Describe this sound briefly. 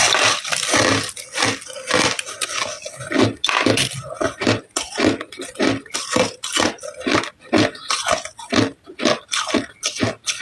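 Crushed white ice being bitten and chewed.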